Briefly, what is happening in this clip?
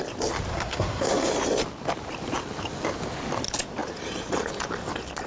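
People eating noodles with chopsticks.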